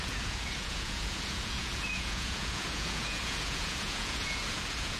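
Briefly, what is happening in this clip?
Wind rumbling on the microphone and rustling through the trees, with short bird chirps scattered throughout.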